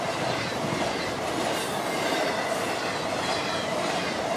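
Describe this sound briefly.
Double-stack intermodal freight train rolling past: steady wheel and rail noise with rhythmic clicking over the rail joints and a steady ringing tone from the wheels.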